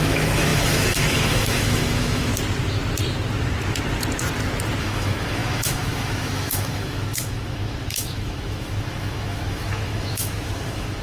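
Light, sharp clicks and taps of small smartphone parts being handled and fitted as the phone's frame is installed, about ten scattered at irregular intervals, over a steady low hum.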